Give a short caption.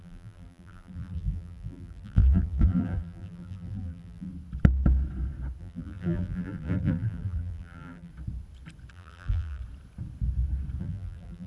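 A kayak being paddled: paddle strokes splashing and water slapping against the hull.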